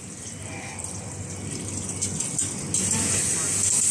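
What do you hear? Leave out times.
Automatic chain link fence machine running, forming and weaving wire spirals into the mesh: a steady mechanical hum with repeated hissing surges.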